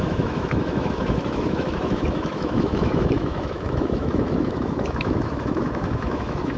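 Small boat under way across water, a steady rumbling rush with wind buffeting the microphone.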